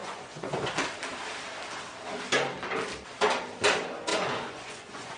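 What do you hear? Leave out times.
Cardboard crinkling and scraping as a person gets down and shifts about on it, with irregular knocks and clanks of tools and metal parts being worked under the front of a truck.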